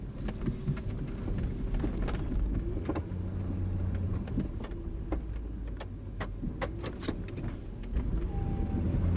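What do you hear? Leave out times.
Plow truck's engine running under load, its pitch rising and falling as it pushes and backs against heavy wet snow, with scattered clicks and knocks throughout.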